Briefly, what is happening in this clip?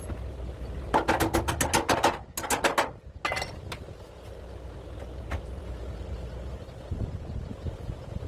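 Steady low hum throughout.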